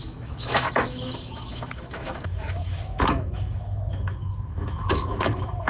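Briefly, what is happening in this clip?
Scattered clicks and knocks of hands handling metal and plastic parts of a scooter's handlebar and front fork, at irregular intervals, over a low steady hum. Birds chirp in the background.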